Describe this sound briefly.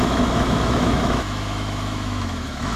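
BMW R1200GS Rallye's boxer-twin engine running steadily on a shale track, under a steady rush of wind and road noise.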